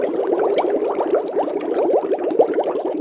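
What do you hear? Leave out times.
Aquarium water bubbling steadily, a dense continuous crackle of small bubbles.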